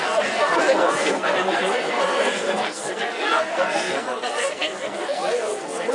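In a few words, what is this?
crowd chatter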